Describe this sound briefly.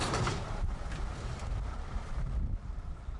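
Heavy diesel engine of an 8x8 trial truck working at low speed as the truck crawls over rocks and ruts, its level rising and falling with the throttle.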